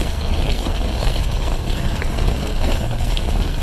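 Stroller being pushed along an asphalt path: a steady low rumble from its wheels rolling over the pavement.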